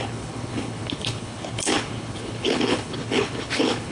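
Someone biting and chewing crispy sweet potato chips: one sharp crunch about two seconds in, then a run of softer chewing crunches.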